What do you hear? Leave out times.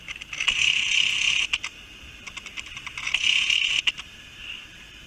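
Insects droning in a steady high band.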